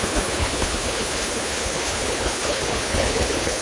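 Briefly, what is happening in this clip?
Steady rushing of a waterfall pouring down over rock.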